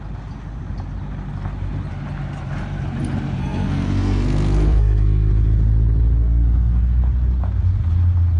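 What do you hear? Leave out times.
Pickup truck driving slowly toward the microphone over a rough, potholed street.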